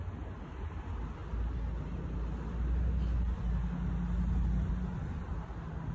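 Cars driving past on a wet road: a steady low traffic rumble that swells between about one and a half and four and a half seconds in.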